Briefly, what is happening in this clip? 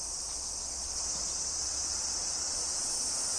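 Loud, steady, shrill chorus of insects.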